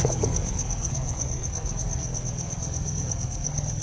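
An insect chirping steadily in fast, even, high-pitched pulses, faint, over a low steady rumble.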